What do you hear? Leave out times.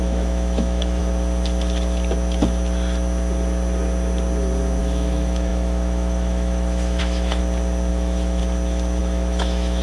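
Steady electrical mains hum with a few faint, brief clicks.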